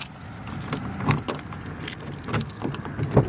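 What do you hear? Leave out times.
A bunch of keys jangling in hand, with scattered sharp clicks.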